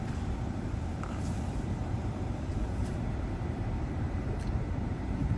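Steady low background rumble and hum inside a parked car's cabin, with a few faint ticks.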